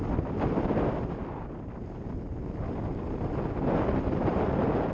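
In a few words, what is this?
wind noise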